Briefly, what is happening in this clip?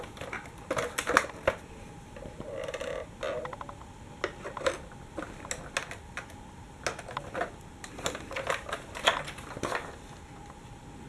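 Irregular light clicks, taps and rattles of a plastic toy articulated trolleybus being handled, its doors and roof trolley poles worked by hand.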